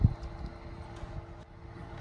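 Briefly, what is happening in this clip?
Scattered knocks and clicks from gear being handled in a small aluminium boat, over a low rumble and a faint steady hum.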